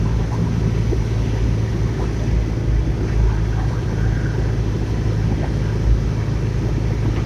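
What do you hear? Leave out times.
Steady rumble of a car driving, heard from inside the cabin: engine and road noise with a constant low hum.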